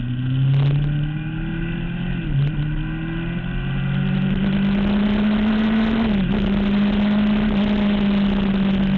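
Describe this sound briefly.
Sportbike engine under way: the revs fall.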